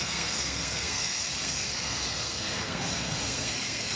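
Steady fabrication-shop noise: a continuous hiss over a low machinery rumble, with no breaks.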